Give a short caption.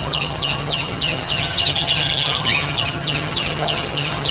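Insects in the grass.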